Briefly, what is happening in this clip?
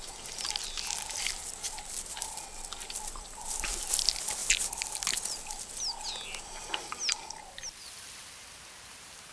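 Spotted hyena chewing on bone and hoof, with a run of sharp cracks and crunches as its teeth work through the bone.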